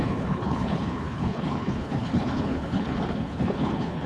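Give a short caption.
Tobu Noda Line electric commuter train moving slowly out of the station, a steady rumble of its wheels and running gear on the rails.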